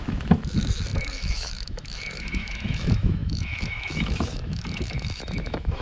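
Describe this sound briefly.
Pedal-drive kayak's gear drive whirring and clicking in repeated stretches as it is pedalled, over low rumbling wind and water knocks on the action-camera microphone.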